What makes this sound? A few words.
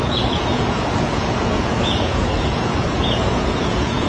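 bird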